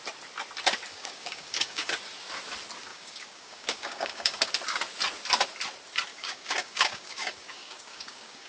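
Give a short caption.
A Jack Russell terrier crunching dry kibble: irregular sharp crunches in clusters, with short pauses between.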